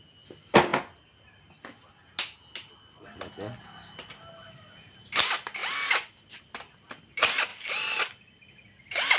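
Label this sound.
impact driver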